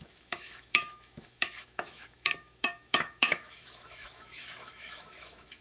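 Wooden spatula knocking and scraping against a nonstick frying pan while stirring melting butter and chopped garlic: about a dozen sharp taps in the first three and a half seconds, some with a short metallic ring. After that, a soft, steady sizzle of the butter and garlic frying.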